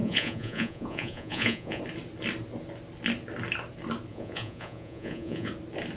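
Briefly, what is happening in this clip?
A person chugging beer from two bottles at once.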